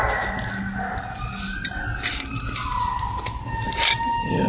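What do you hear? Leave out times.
Shelter dogs barking in quick runs of barks.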